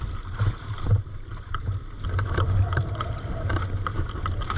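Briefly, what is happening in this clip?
Stand-up paddleboard on open water: paddle blades dipping and pulling through the water and small waves splashing against the board, over a steady low rumble of wind on the microphone.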